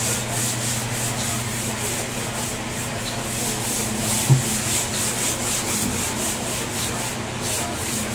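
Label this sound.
floor scrubbing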